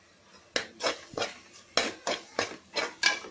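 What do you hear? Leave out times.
A metal slotted spatula scraping and knocking against an aluminium pressure cooker while thick onion-tomato masala is stirred and fried.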